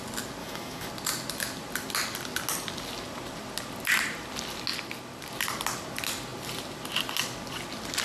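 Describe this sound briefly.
Boiled crab and crawfish shells being cracked and peeled by hand: irregular sharp cracks and clicks.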